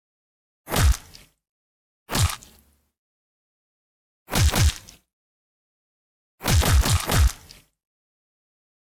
Sound effects > Objects / House appliances
TMNT 2012 inspired punch with bones cracking 05302025 FINAL
custom tmnt 2012 inspired punching sounds with bone breaking sound.
karate, impact, battle, crack, combat, brawler, bones, break, bradmyers, hit, decking, TMNT, body, fighter, jeffshiffman, punch, flesh, kick, kicking, martialarts, fight, fist, boxing, attack, brawl, crunch, punching, fighting, kung-fu